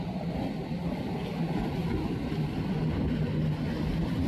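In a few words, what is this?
motorboat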